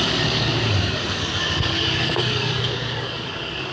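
Road traffic on the adjacent street: a steady vehicle noise slowly fading away, with two short sharp knocks a little under two seconds and about two and a half seconds in.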